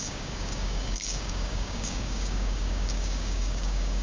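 Small plasma spark at the top of a mini Tesla coil crackling in short, irregular snaps over a steady low hum.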